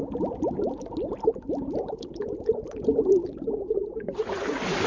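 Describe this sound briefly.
Underwater bubbling and gurgling, a dense run of small pops.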